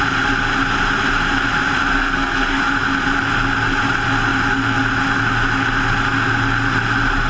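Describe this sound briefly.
Single-engine light aircraft's piston engine and propeller running at a steady, unchanging pitch, with a constant rush of air over the camera mounted outside the fuselage.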